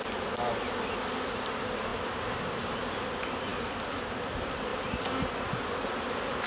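Steady buzzing of a honey bee colony from an open wooden hive box while its frames are lifted out, with a few brief light clicks, the clearest near the end.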